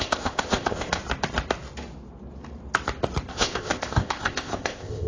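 A deck of tarot cards being shuffled by hand: rapid runs of card clicks and flicks, stopping for about a second midway and then starting again.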